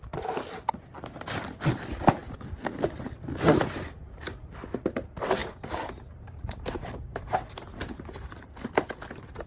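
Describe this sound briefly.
Cardboard box and packaging being handled: irregular knocks, taps and scrapes of cardboard and plastic.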